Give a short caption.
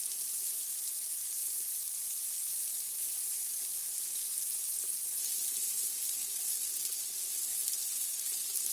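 Pork chops sizzling steadily on a charcoal grill, an even high hiss that holds without a break.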